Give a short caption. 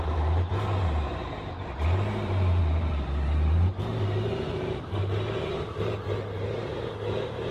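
Heavy Tatra truck diesel engines running and revving on a skid pad.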